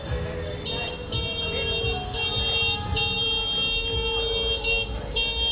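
Motorbike horn honking in a run of long and short blasts, starting about half a second in and stopping near the end, over busy street noise.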